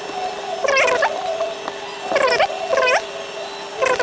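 Three short pitched calls whose pitch bends, like an animal's voice, about a second in, then twice more near the end, over a faint steady hum.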